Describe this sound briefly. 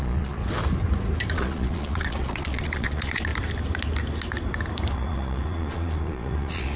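Spray-paint can being shaken, its mixing ball rattling in a run of sharp clicks.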